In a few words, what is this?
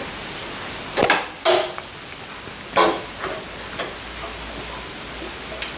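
tongs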